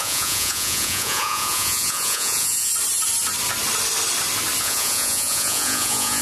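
Metal lathe turning a workpiece: a steady, even cutting noise over the low hum of the machine.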